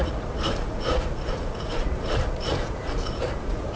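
Coarse bath salts (Dead Sea, Epsom and dendritic salt) stirred with a small spatula in a glass bowl. The crystals make a gritty scraping against the glass in repeated strokes, about two or three a second.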